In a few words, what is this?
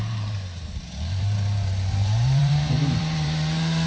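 engine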